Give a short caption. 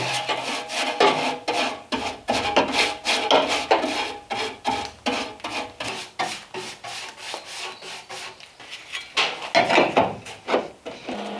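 Blue masking tape being pressed down, torn and peeled back on bare car-body sheet metal: crackling, rasping rubs and tears in short, irregular strokes.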